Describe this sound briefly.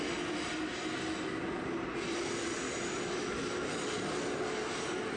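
Seoul Subway Line 5 train heard from inside the car, pulling away and picking up speed.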